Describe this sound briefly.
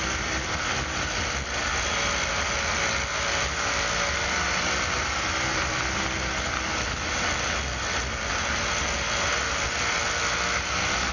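360 sprint car's 360-cubic-inch V8 running hard at racing speed, heard from on board the car. Its pitch rises and falls in slow waves as the car goes down the straights and through the turns.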